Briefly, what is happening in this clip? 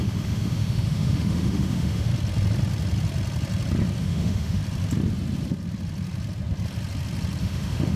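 Several motorcycle engines, mostly big cruiser motorcycles and a sidecar outfit, running at low speed as they pull away and ride past one after another: a dense, steady low engine rumble.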